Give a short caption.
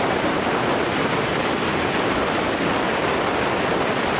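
Wind rushing over the microphone of a moving motorcycle, with the bike's engine and road noise underneath.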